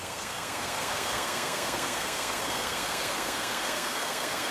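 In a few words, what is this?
river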